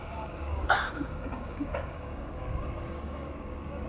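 Distant excavator diesel engine running with a steady low hum. A single short, sharp, voice-like sound about a second in is the loudest moment.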